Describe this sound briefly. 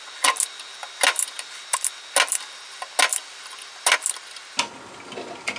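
Spring-loaded desoldering pump (solder sucker) clicking over and over while the pins of a relay are desoldered from a circuit board.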